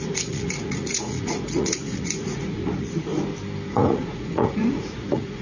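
Hand-twisted pepper grinder grinding: a quick run of rasping clicks for about the first two and a half seconds. Then the grinder is set down on the counter with a sharp knock about four seconds in, followed by a few lighter knocks.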